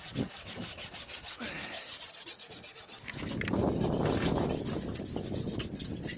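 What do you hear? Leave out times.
A blade sawing and rasping through a manta ray's tough skin and cartilage in quick, even strokes.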